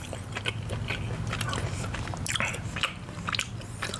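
Close-miked chewing of teriyaki turkey jerky: irregular, sharp mouth and chewing noises. A steady low hum lies underneath.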